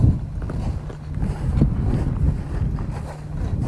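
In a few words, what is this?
wind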